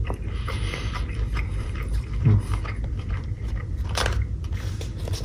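A man chewing a mouthful of fried rice, with small clicks of a plastic spoon against a takeaway bowl, a sharper one about four seconds in. A short low hum from him about two and a half seconds in.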